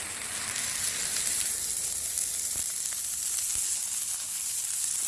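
Sausage patties and shredded-potato hash brown cakes sizzling on a Blackstone gas griddle: a steady frying hiss with fine crackles.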